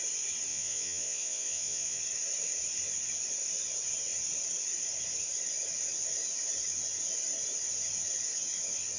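Desktop 30 W fiber laser marker running while it marks an outline on stainless steel: a steady, even high hiss with a faint low hum underneath, no distinct clicks or changes.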